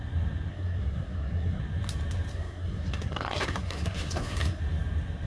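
Pages of a hardcover picture book being turned: a brief paper flick about two seconds in, then a longer rustle of the page going over about three and a half seconds in, over a steady low hum.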